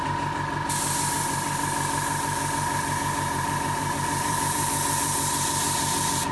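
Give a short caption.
Gravity-feed airbrush hissing as it sprays, stopping and starting as the trigger is released and pressed again.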